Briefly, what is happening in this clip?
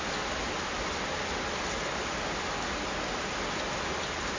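Steady rain falling: a dense, even hiss of many drops.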